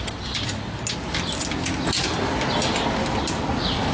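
Scattered light clicks and taps of hands and small metal parts being handled around a motorcycle engine, irregular and unhurried, over a faint low hum.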